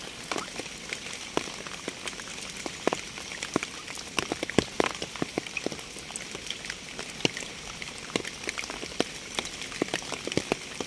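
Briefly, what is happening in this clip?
Steady rain: a constant hiss with many sharp, separate drop impacts striking a surface.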